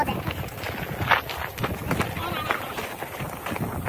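Irregular crunching footsteps on loose gravel as a wheelbarrow is pushed across a gravel lot, with indistinct voices.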